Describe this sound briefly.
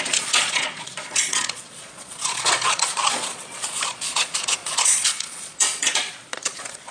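Paper mailer envelope being handled and opened by hand, with dense crinkling and rustling; later, steadier crinkling of a clear plastic bag.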